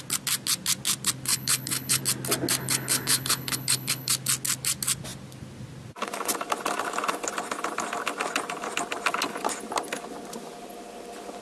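Small wire brush scrubbed rapidly back and forth, about five strokes a second, for roughly five seconds. After a break, a run of irregular light clicks and scratching follows.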